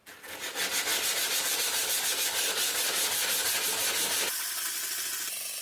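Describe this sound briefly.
Hand sanding of a metal engine casting with a sanding block, blending filed-down epoxy filler into the surface.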